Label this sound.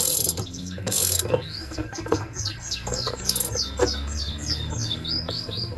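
bird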